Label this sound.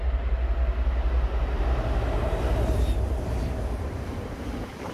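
freight train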